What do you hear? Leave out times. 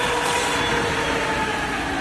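Small 12 V fan whirring.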